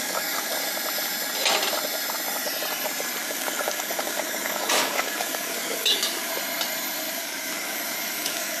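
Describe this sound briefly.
Steady hiss of a camp stove burner under an aluminium pot of simmering penne in tomato sauce, with occasional light metal clinks.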